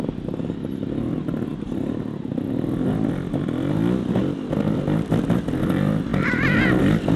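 Two trials motorcycle engines, faint at first, then revving up and down repeatedly as the bikes climb toward the camera, one lifting into a wheelie. They grow steadily louder.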